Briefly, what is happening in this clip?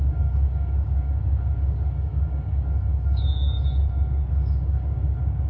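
Single diesel railcar pulling slowly away from the station.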